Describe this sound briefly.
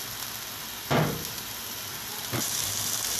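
Chopped onion sizzling as it fries in a little oil in a non-stick pan.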